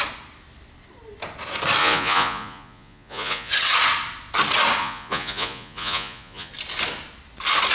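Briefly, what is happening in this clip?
Mud knife scraping and smoothing wet fireplace mortar across a firebox floor in repeated strokes.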